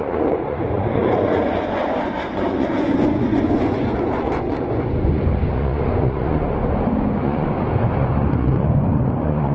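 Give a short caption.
Twin General Electric F404-GE-402 turbofans of an F/A-18C Hornet in a display pass, running in a loud continuous jet roar.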